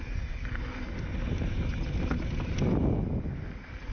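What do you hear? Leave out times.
Polygon Square One mountain bike ridden fast over a rough dry dirt trail: a continuous rumble of tyres on dirt and stones and the bike rattling over bumps, mixed with wind rushing over the microphone.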